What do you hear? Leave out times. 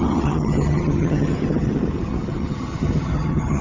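Street traffic passing close by.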